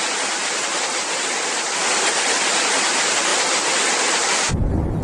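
Steady, even hiss of heavy rain and rushing floodwater in a flash flood, growing a little louder partway through. Near the end it cuts suddenly to a deeper, heavier rush of noise.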